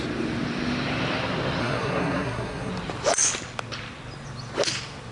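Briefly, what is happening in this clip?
Callaway Epic Flash Star 5-wood striking a golf ball off a range mat.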